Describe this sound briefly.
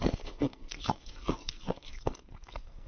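Close-miked crunching of a block of ice coated in matcha powder being bitten and chewed.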